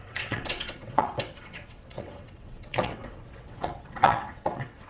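Irregular metallic clinks and knocks, about a dozen, as the spark arrestor screen and exhaust cover parts of a Honda EU2200i generator are handled and fitted back together by hand.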